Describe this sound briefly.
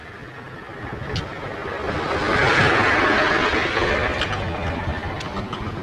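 A vehicle passing close by.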